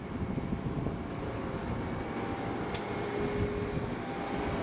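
Amtrak passenger train passing close by at speed, its steel wheels rumbling steadily over the rails, with a faint thin squeal in the middle and one sharp click about three seconds in.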